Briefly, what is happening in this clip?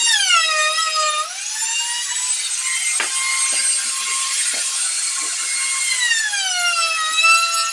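High-pitched whine of an electric woodworking power tool running off-screen.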